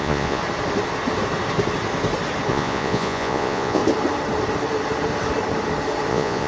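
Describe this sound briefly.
Passenger train running at speed, heard from an open coach doorway: a steady rumble of wheels on the track, with a few sharp clacks now and then.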